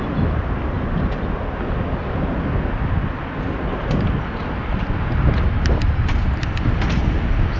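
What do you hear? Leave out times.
Wind buffeting the microphone of a camera worn by a moving cyclist, a low, uneven rumble that rises and falls.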